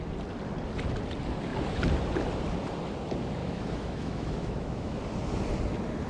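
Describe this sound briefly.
Wind buffeting the microphone over choppy sea.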